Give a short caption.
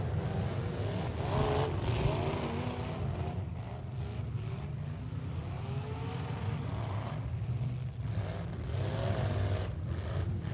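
Several economy-class V8 demolition derby cars running and revving hard together, their engine pitches rising and falling as they push and ram one another.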